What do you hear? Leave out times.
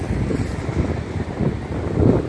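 Wind buffeting a phone's microphone: a gusty, uneven low rumble.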